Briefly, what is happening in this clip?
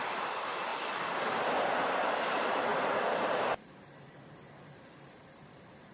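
Aircraft engines on a carrier flight deck, in several cut-together shots.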